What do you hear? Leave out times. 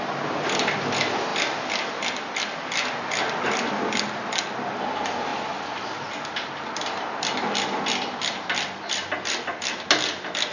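Hand ratchet clicking in runs as it backs out brake caliper mounting bracket bolts.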